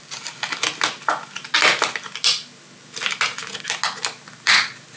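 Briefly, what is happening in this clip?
Thin plastic pry card scraping and clicking against a smartphone battery and its frame as it cuts through the battery adhesive.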